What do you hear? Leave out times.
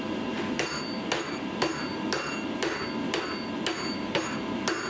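Hammer striking red-hot steel clamped in a vise.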